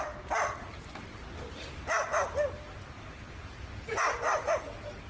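White cockatoo giving short, dog-like barks in quick groups of two or three, three groups in all.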